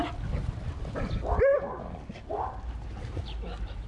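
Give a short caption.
Several dogs barking and yelping in rough play.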